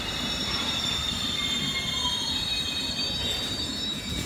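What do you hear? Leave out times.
London Underground S Stock train running into the platform and braking: a steady rumble of wheels on rail under a motor whine that falls in pitch as it slows.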